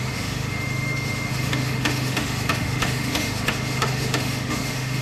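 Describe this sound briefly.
Petrol walk-behind concrete floor saw running with its blade in a wet cut in the slab: a steady engine drone with a steady high whine, as it cuts expansion joints in the new concrete floor.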